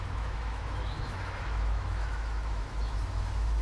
all the mornings of the ... - may 5 2013 sun
Maribor, Slovenia, 5 May